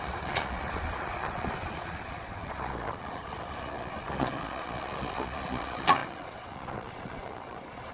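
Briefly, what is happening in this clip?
Caterpillar excavator's diesel engine running with its hydraulics working as it digs and loads soil. A few sharp knocks stand out.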